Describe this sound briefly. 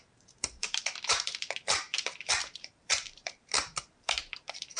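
The freshly re-sharpened blade of a vintage Klein electrician's pocket knife whittling a wooden block.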